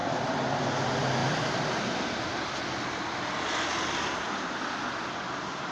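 Articulated city bus driving past close by: engine and tyre noise, loudest about a second in, then fading as the bus pulls away down the street.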